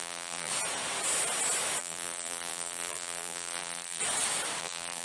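Heavy rain falling steadily on the forest canopy and leaf litter, a dense even hiss, with a sharp tap about four and a half seconds in.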